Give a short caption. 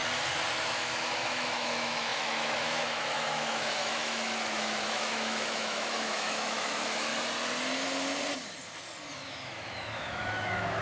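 John Deere pro stock pulling tractor's turbocharged diesel engine running flat out under load as it drags the weight sled.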